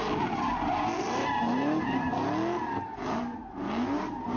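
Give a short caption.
Car drifting in circles.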